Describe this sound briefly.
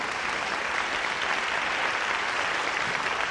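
Applause from an audience: a steady, even clatter of many hands clapping, from a film's soundtrack.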